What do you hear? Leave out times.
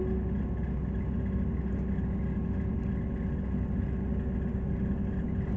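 Inside a Class 172 diesel multiple unit with ZF Ecomat transmission.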